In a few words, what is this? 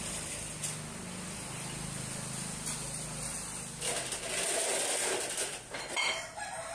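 rooster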